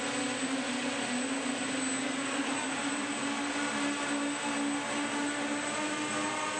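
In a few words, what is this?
drone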